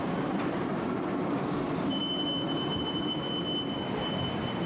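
H0-scale model train running on the layout, with a steady rolling noise. About two seconds in, a thin high whine starts and holds steady for nearly three seconds.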